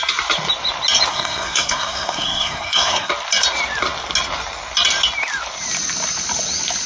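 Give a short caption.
Diced vegetables being tossed and mixed by hand in an enamel pot.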